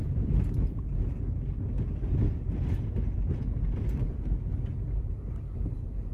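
Car driving along a rough back road: a steady low rumble with scattered knocks, fading toward the end.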